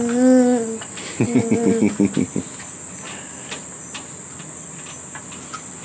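Insects chirring as a steady, even high-pitched drone. Near the start a small child calls out with one drawn-out vowel, then babbles in a quick run of short syllables.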